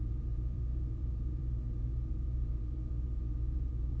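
A steady low hum with a faint, thin high tone over it, unchanging throughout; a sharp click comes right at the end.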